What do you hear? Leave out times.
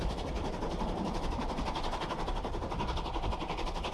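Narrow-gauge train running on the Zittau line, heard from on board.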